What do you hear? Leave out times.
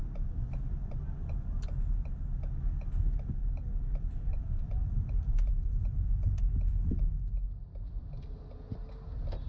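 Car driving slowly through city streets: a steady low rumble of engine and road.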